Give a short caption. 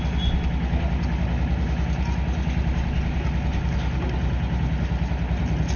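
An engine running steadily at idle, a low even throb.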